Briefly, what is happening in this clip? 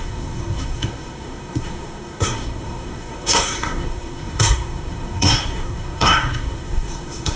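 A metal spoon clinking and scraping against a stainless steel mixing bowl while stirring, in irregular sharp clinks, some ringing briefly, over a steady low hum.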